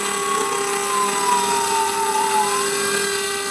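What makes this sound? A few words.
CNC router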